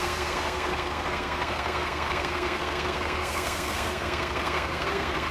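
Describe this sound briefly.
Diesel engine of a 6x6 trial truck running steadily at low revs as the truck creeps down a steep dirt slope, with several short hisses of air over it.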